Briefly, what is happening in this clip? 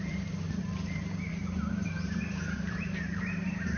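Outdoor ambience with many birds chirping in quick, overlapping calls over a steady low hum.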